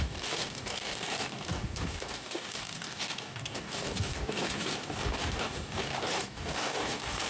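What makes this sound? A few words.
foil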